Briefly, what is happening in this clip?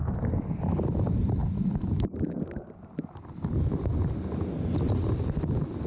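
Thunderstorm wind gusting hard over a GoPro's microphone with heavy rain, and raindrops ticking on the camera housing.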